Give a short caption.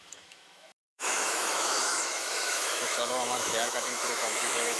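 Handheld hair dryer blowing steadily on a client's hair.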